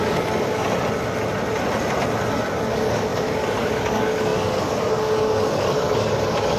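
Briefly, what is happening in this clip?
Tractor-drawn Case International hay header cutting alfalfa, with the cutter, reel and conditioner rolls under load. The machinery makes a loud, steady drone with a constant whine.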